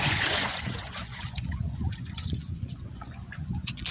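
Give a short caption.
Sea water lapping and trickling against a small outrigger boat's hull, with a low wind rumble on the microphone and a few light clicks.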